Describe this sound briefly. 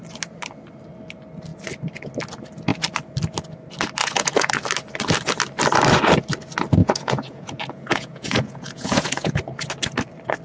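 Trading cards in plastic sleeves and team bags being handled: scattered light clicks and plastic crinkling.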